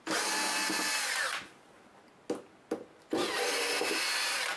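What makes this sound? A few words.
power screwdriver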